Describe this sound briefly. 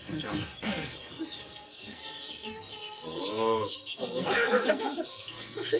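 A group of people laughing, in short uneven bursts of voice with gaps between them.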